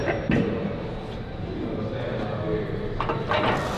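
A Smith machine's barbell and rack making metal noises as the bar is taken in hand: a short knock about half a second in, then faint clicks near the end, over quiet gym room tone.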